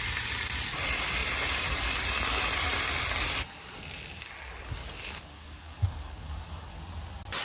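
Seasoned chicken breasts sizzling on a hot Blackstone flat-top steel griddle, a steady hiss. The sizzle drops to a quieter level a little past halfway, then comes back up just before the end.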